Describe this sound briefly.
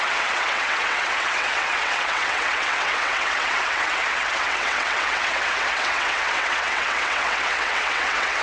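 Theatre audience applauding steadily and densely, without let-up.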